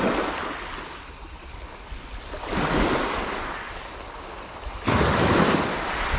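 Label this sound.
waves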